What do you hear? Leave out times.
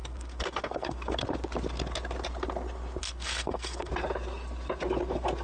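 Walnut and coffeetree cutting-board strips and metal pipe clamps knocking and clattering as they are set and tightened in a glue-up.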